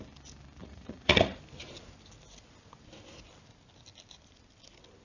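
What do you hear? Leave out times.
Handling noises from small parts of an aluminium AVCS cam pulley being assembled by gloved hands: light scratching and clicks as the spring-loaded rotor seals are pushed into their slots.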